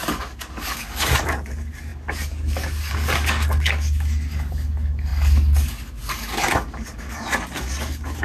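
Paper pages of a ring binder being turned and flicked through by hand: a string of irregular rustles and flaps, over a low steady hum that fades out near the end.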